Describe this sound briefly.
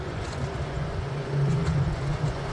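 Motorcycle engine running steadily under way, with road and traffic noise around it and a few short clicks.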